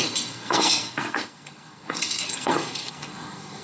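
Several short metallic clinks and clatters of hardware and tools being handled, spread over the first three seconds, the sharpest near the end of that run.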